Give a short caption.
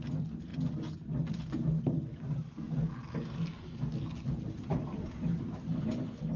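Steady low hum of a boat's engine running, with a few scattered knocks and clicks.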